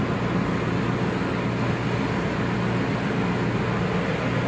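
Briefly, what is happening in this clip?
Steady, loud engine-room machinery noise aboard a ship: a constant drone with a low hum that does not change.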